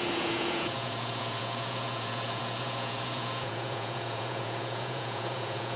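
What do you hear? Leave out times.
Small electric desk fan running, a steady whir of moving air with a low hum, blowing through the fins of an aluminium transmission-cooler heat exchanger.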